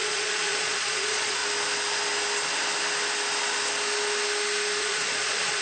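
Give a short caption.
High-Z S-1000 CNC router's spindle running at about 25,000 rpm, a steady whine over a loud even hiss, as a 0.7 mm engraving bit cuts about 1 mm deep into wood.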